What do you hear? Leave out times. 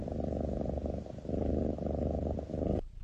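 A cat purring loudly and steadily.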